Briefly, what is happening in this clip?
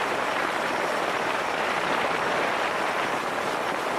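DJI Phantom 4 quadcopter in flight, heard from a camera hung just beneath it: a loud, steady rush of propeller wash and wind over the microphone, with a faint high whine at times.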